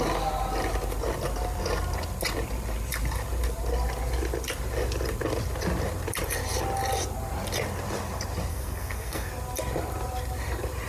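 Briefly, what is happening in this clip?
Two people crunching and chewing mouthfuls of Takis rolled tortilla chips.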